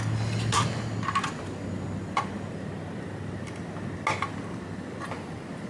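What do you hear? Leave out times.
Scattered quiet, sharp clicks of diagonal cutters snipping the leads of a freshly soldered mini fuse on a circuit board, and of the board being handled on a work mat.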